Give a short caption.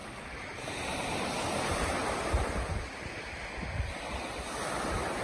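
Small waves breaking and washing up a gravel beach.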